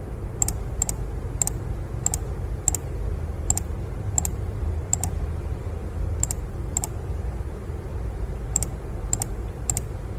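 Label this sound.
computer mouse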